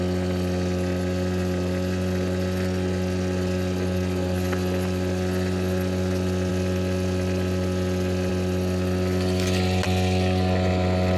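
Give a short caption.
Mercury 5 hp outboard motor running steadily at a constant speed, a low even drone, driving an inflatable boat.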